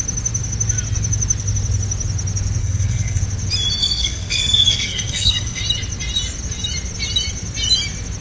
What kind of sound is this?
crickets chirping (with birds and other bugs)
This is a part two to the first version I made. This one has a lot more going on but sounds really awesome! Can't wait to see how you guys use this in your projects.
ambiance, ambience, ambient, birds, bug, bugs, chirp, chirping, cricket, crickets, evening, field-recording, forest, general-noise, insect, insects, nature, night, seagull, summer